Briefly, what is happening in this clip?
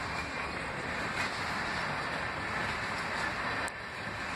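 Freight train of tank cars and gondolas rolling past at a grade crossing, a steady rumble and rattle of wheels on rail.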